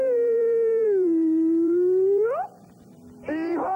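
A young man's voice holding one long, drawn-out sung note in a comic chant. The note slides down in pitch, then sweeps sharply upward and breaks off a little past halfway. After a short pause, choppy singing starts again near the end.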